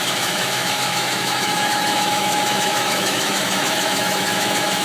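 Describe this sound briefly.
Promach metal-cutting band saw running steadily as its head lowers, a constant mechanical drone of motor and blade drive with a steady tone through it.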